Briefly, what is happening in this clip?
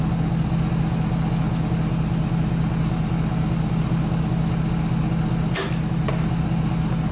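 Idling truck engine as a steady low rumble throughout.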